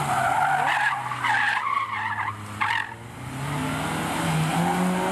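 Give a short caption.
Honda Civic Type R EK9's 1.6-litre VTEC four-cylinder engine worked hard through a tight turn.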